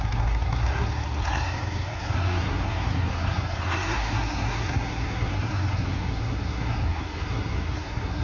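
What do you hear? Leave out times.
Long 550 tractor's diesel engine running steadily while the tractor is driven around at low speed.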